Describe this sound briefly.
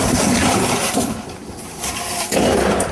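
A cardboard shipping box being opened and handled: irregular scrapes, knocks and rustles of flaps and packing.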